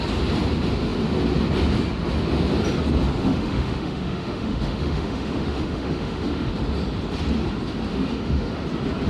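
New York City Q subway train running on elevated track, heard from inside the car: a steady rumble of wheels on the rails with a clickety-clack of rail joints.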